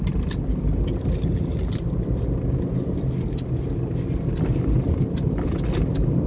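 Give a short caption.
Steady engine drone and road rumble of a moving vehicle, with a few faint clicks.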